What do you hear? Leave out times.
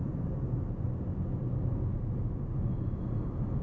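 Hyundai Elantra car driving, with steady engine and road noise.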